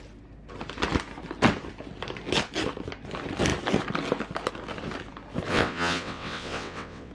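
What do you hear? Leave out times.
A plastic carrier bag and paper snack bags crinkling and rustling as they are handled and opened, in irregular bursts.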